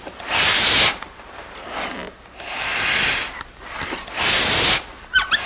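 Air hissing in repeated strokes, about one every second or so, from a hand pump inflating a bicycle tyre's inner tube. A short squeak comes near the end.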